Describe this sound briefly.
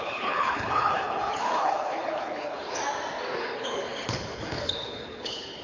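Basketball game in a large, echoing gym: a basketball bouncing repeatedly on the hardwood floor, with players' and spectators' voices calling out and a few short high squeaks.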